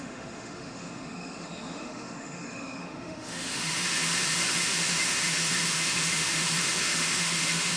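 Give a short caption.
Metro-North push-pull commuter train, cab car leading, rolling slowly into the platform.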